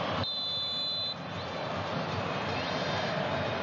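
A football referee's whistle blown once, a steady shrill note of about a second, signalling the free kick to be taken. It sounds over the steady noise of a large stadium crowd.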